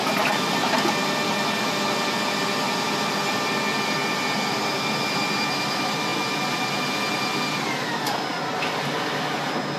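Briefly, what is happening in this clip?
Circular knitting machine for leggings running steadily with a whirring whine.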